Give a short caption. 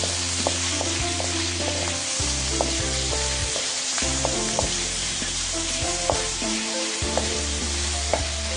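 Chicken pieces sizzling in hot oil in a steel wok with garlic, onion and ginger, stirred and scraped with a wooden spatula.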